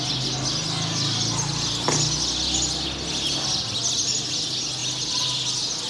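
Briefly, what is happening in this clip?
Birds chirping continuously.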